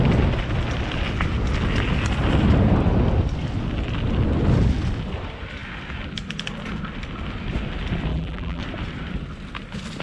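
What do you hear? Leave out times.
Mountain bike descending a rough trail at speed, heard from an action camera on the bike: wind rushing over the microphone, tyres rolling on the dirt and a constant rattle of knocks as the bike goes over bumps.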